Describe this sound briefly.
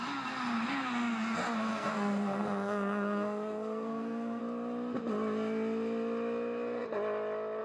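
Renault Clio Williams Group A rally cars' four-cylinder engines at high revs as they drive past. The engine holds a steady high pitch.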